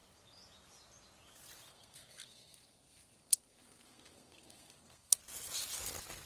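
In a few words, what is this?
birdsong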